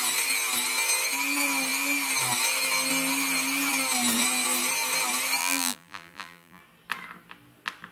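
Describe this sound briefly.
Small rotary tool with a cut-off disc running and cutting a small screw held in pliers.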